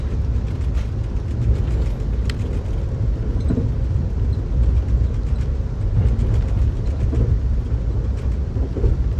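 Steady low rumble of an Amtrak California Zephyr passenger coach rolling along the rails at speed, heard from inside the car, with a few faint clicks.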